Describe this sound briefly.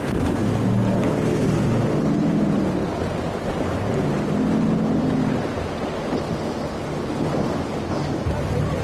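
Outboard engines on center-console boats running at speed through choppy inlet water.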